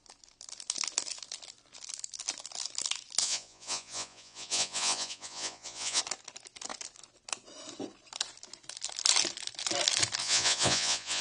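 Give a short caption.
Clear plastic shrink wrap crinkling and tearing as it is peeled off a puzzle cube.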